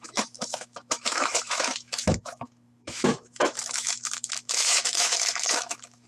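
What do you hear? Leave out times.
Cardboard trading card box torn open and the foil pack wrapper inside ripped and crinkled.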